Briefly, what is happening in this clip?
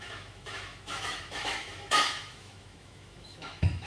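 Chicken pieces sizzling and spattering in a hot frying pan, in irregular hissing bursts.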